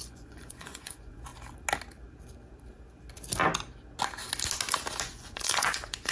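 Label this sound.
plastic packaging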